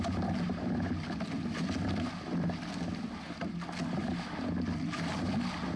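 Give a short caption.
Water rushing and splashing along the hulls of a Hobie 16 catamaran sailing through choppy waves.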